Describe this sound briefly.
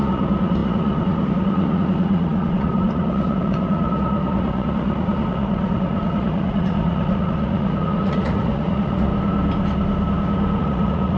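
Tyre-changing work on a motorcycle wheel at a tyre-changing machine.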